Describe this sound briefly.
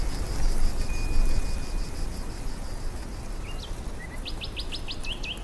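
Outdoor nature ambience of birdsong and insects over a steady hiss.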